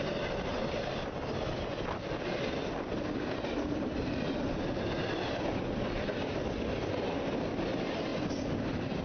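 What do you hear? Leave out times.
CSX intermodal freight train of double-stack container well cars and trailer flatcars rolling past: a steady rumble and clatter of steel wheels on the rails.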